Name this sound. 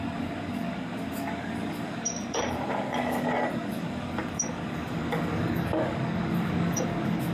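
lathe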